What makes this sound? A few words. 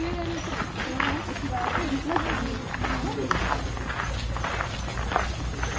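footsteps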